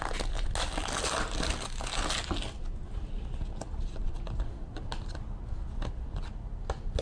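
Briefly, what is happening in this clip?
Foil trading-card pack wrappers of Panini Select basketball packs crinkling and tearing open, in two spells.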